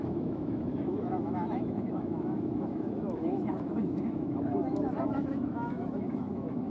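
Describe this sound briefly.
Steady droning hum of a large Balinese kite's guangan, the bowed hummer strung above its top spar, its pitch wavering slowly as the wind changes.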